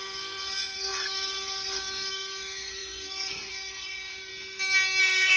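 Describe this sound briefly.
Corded micromotor rotary handpiece spinning a burr bit with a steady high whine, grinding a groove along a crack in a hearing aid shell.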